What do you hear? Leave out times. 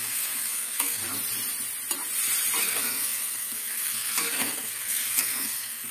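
Pumpkin cubes sizzling in oil in a metal kadai while a metal spatula stirs them, scraping and knocking against the pan at irregular moments.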